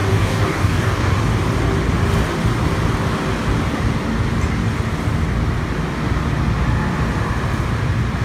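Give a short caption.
Steady road-traffic noise: a continuous low rumble of passing vehicles.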